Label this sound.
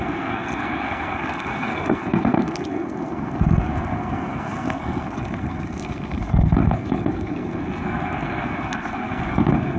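fireworks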